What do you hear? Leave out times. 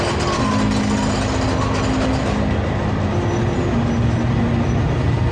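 A roller coaster train rumbling steadily along a wooden track.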